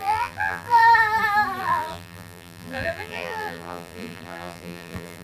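A young child's high-pitched voice without words: short rising squeals, then one long wavering squeal held for over a second, then quieter babble.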